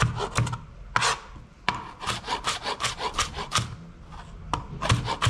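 Broad-bladed kitchen knife chopping a tomato finely on a plastic cutting board: quick runs of about five strokes a second, broken by two short pauses.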